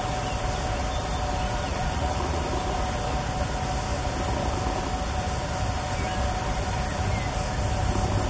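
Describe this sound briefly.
Crickets chirring in a continuous high-pitched chorus that holds steady throughout.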